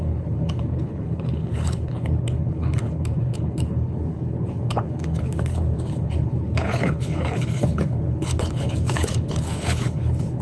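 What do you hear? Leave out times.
Paper and cardboard album packaging being handled by hand.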